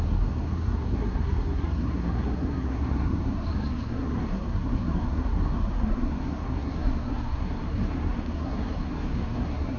Veliuona, Lithuania, on the mound
small microphones placed in the stone altar on Veliuona mound